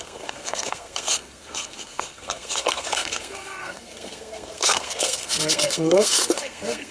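Irregular crunches, clicks and rustling of clothing and gear close to the microphone as a player walks over dry dirt, with a man's voice briefly near the end.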